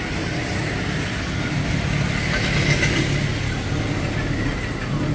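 Motor vehicle engine running close by, a steady low rumble, with traffic noise swelling to a peak about halfway through and easing off.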